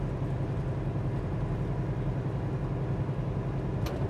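Semi truck's diesel engine running steadily while driving, heard from inside the cab as a low drone with road noise. A single brief click about four seconds in.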